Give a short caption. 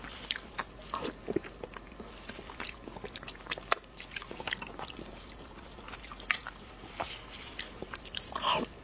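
Close-miked eating sounds: wet biting and chewing of saucy, braised food eaten by hand, with a dense, irregular run of short sharp mouth clicks and smacks.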